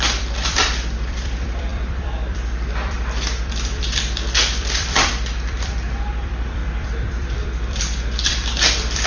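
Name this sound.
trading cards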